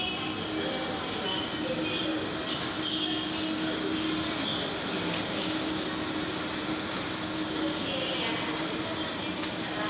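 Escalator running with a steady mechanical rumble and a constant low hum, heard from the moving steps in an underground station.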